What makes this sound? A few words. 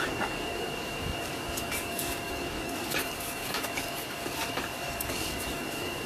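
furnace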